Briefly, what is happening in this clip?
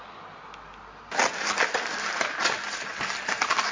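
Cardboard snack box being handled and opened close up.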